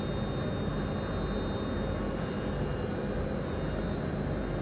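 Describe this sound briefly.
Pieralisi olive-oil mill line running while olives are processed: a steady, loud mechanical drone with a constant whine over it.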